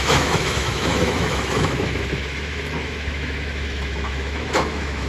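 Tata Hitachi excavator's diesel engine running steadily while its bucket tips a load of broken stone into a dump truck body, the rocks clattering and rattling for about two seconds near the start. A single sharp knock comes about four seconds in.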